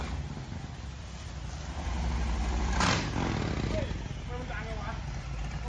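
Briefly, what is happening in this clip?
2021 Harley-Davidson Low Rider S.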